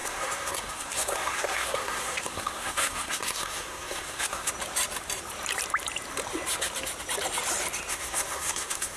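Shallow stream trickling, with unevenly spaced small clicks and scrapes from a meat cleaver cutting along the edge of a softshell turtle's shell on a rock.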